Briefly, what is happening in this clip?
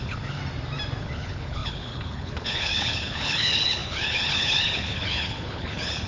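Animals calling.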